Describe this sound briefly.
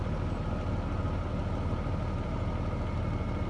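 1989 Freightliner FLD120 dump truck's diesel engine running steadily while the hydraulic hoist raises the dump bed.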